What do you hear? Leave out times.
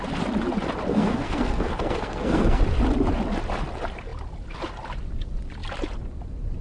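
Water sloshing and splashing in a seal's breathing hole in the sea ice.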